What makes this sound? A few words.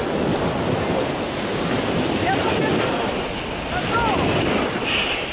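wind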